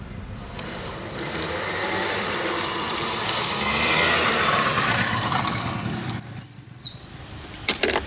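Vehicle noise swells and fades. About two-thirds of the way in comes a short high squeal that glides down, then a few sharp clicks near the end.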